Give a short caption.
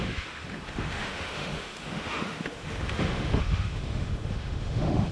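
Skis sliding and scraping down a steep snow slope, with wind rushing over the microphone.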